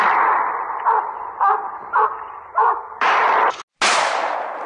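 Gunshots from a hunting gun: a loud shot right at the start with a long rolling echo, four fainter reports about half a second apart, then two more loud shots near the end, the last one cutting in abruptly after a brief gap.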